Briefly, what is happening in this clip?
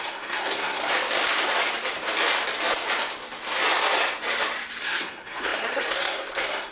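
Latex modelling balloons squeaking and rubbing against each other as they are twisted and wrapped together by hand.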